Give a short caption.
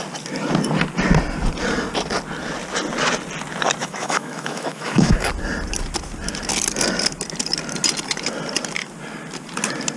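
Ice axe picks and crampon points striking and biting into waterfall ice in an irregular series of sharp, crunching impacts.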